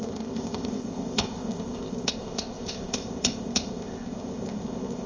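Hot oil frying fish and fries in a deep fryer over a steady low hum, while a metal slotted spoon stirring the fish clicks against the fryer basket: scattered sharp taps, with a quick even run of about six in the middle.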